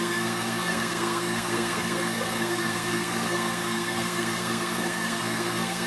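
KitchenAid stand mixer motor running steadily, the wire whisk turning in its steel bowl.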